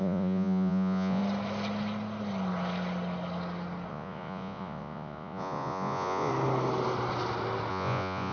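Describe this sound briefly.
Race car engine driven hard through a series of corners, its pitch climbing under acceleration and dropping back for braking and gear changes several times over.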